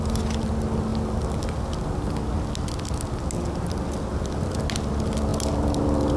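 Wood fire burning, crackling with scattered sharp pops over a steady low rumble.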